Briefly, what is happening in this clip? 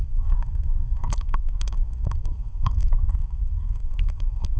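Ear licking on a binaural microphone in the right ear only: wet tongue and mouth clicks and smacks at an irregular pace, over a steady low rumble.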